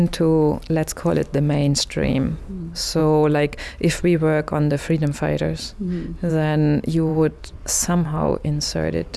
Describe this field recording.
we are in the Lusaka National Museum... on invitation of Mulenga Kapwepwe, i had just been able to join a discussion of a resourceful group of women, among them artists, bloggers, writers, an architect, a lawyer…; they belong to a Cooperative of ten women who are the makers and movers of what is and will be the Museum of Women’s History in Zambia. After the meeting, I managed to keep Mulenga and Samba Yonga, the co-founders of the Women’s History Museum for just about long enough to tell us how this idea and organisation was born, what’s their mission and plans and how they will go about realizing their ambitious plans of inserting women’s achievements into to the gaping mainstream of history… (amazing work has been done since; please see their website for more)